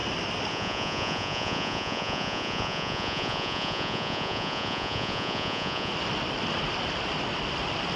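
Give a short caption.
Shallow river rapids rushing and splashing over boulders in a steady wash of water noise.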